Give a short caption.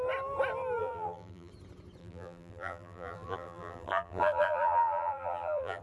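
Free-ranging street dogs barking and howling: a few short sharp barks.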